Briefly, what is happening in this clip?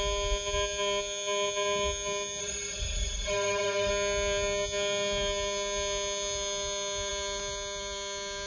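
Small electric fuel pump on a model-flying field box running steadily, a constant buzzing whine.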